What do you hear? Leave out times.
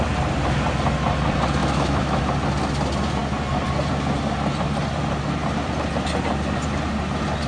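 Bulldozer's diesel engine running steadily.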